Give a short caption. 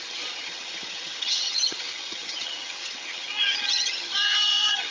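Birds chirping and twittering outdoors.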